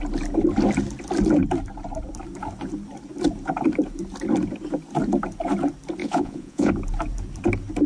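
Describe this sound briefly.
Seawater slapping and lapping against the hull and outrigger floats of a small outrigger canoe, choppy and irregular, with frequent short sharp ticks and knocks.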